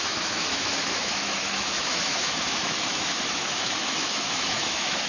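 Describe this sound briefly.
Water rushing and splashing steadily down a wooden mill flume, the open wooden channel that feeds a watermill's waterwheel.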